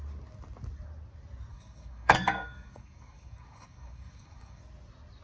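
A long-handled metal garden tool gives one sharp clank with a brief metallic ring about two and a half seconds in, likely set down or dropped on the ground, amid faint rustling of soil and grass being worked.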